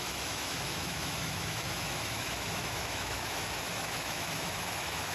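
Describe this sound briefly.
Car wading slowly through deep floodwater.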